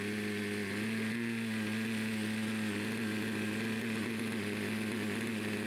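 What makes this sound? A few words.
model engine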